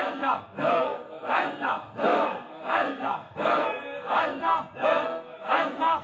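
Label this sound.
chanting group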